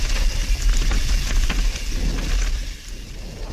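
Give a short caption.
YT Capra mountain bike descending a rocky dirt singletrack at speed: tyres rolling over dirt and loose stones, with the bike rattling and knocking over rocks, under heavy wind buffeting on the camera microphone.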